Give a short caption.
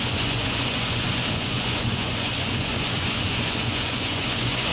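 A car driving on a highway with low road and engine rumble.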